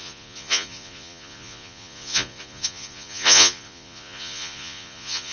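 Paper ephemera and journal pages being handled on a crafting table: a few brief rustles and taps, the loudest a little past halfway.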